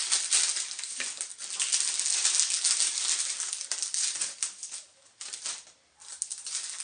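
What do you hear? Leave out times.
Clear plastic packaging crinkling and rustling as it is handled and pulled open, in long stretches with a few short pauses.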